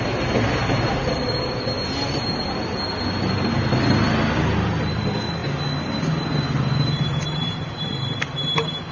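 Steady rumble of road traffic, with a motor vehicle's engine running close by; a couple of short sharp knocks near the end.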